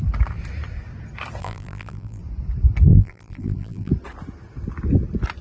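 Wind buffeting the microphone with a low rumble, with a few footsteps on gravel and a loud low thump about three seconds in.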